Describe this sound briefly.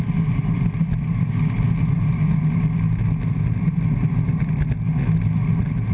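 Wind noise on a handlebar-mounted GoPro on a road bike at racing speed: a loud, steady, low rush.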